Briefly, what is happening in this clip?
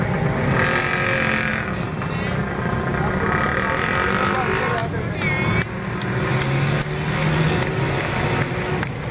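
Busy roadside street ambience.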